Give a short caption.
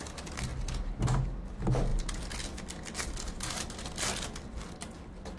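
Hands handling a foil pack and a stack of trading cards: irregular crinkles, rustles and light clicks as the pack is worked open and the cards are flicked through.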